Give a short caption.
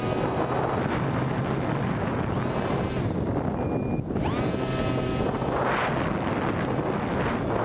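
Electric motor and propeller of a foam RC plane heard from its onboard camera, its whine rising and falling in pitch several times as the throttle changes, with wind rushing over the microphone.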